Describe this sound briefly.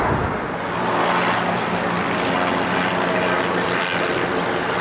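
Propeller drone of Tiger Moth biplanes' piston engines flying past, a steady pitched hum over the rumble of steam locomotives working hard under load.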